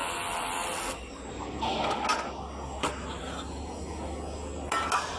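Handheld 1 kW fiber laser welder hissing steadily as it welds steel, cutting off about a second in. Then a few sharp metal knocks and clinks as the welded steel pieces and the welding head are handled.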